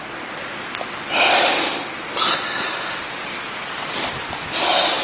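Grass rustling as hands part it and pick mushrooms at the ground, in two short bursts: one about a second in, one near the end.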